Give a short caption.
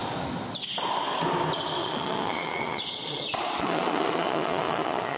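Racquetball rally: the hollow rubber ball smacking off racquets, walls and floor again and again, echoing in the enclosed court, with shoes squeaking on the hardwood floor.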